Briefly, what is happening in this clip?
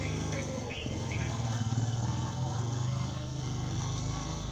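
Background ambience.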